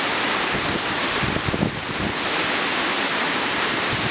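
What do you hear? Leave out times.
Flash-flooded creek water rushing and churning in a steady wash of noise, with wind gusting on the microphone in low rumbles.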